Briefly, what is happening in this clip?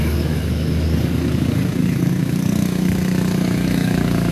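Road traffic passing close by: a pickup and motorcycles running at road speed.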